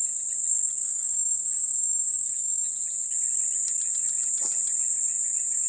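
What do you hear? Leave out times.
Chorus of insects.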